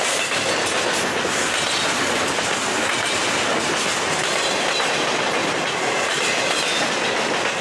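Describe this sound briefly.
Double-stack intermodal well cars of a freight train rolling past at speed: a loud, steady rumble of steel wheels on rail, with repeated clicks as wheels pass over rail joints.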